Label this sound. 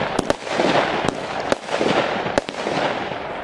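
firework cake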